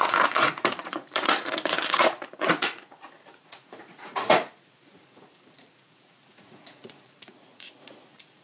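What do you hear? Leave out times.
Plastic-and-cardboard action figure packaging crinkling and rustling in repeated bursts as it is pulled apart.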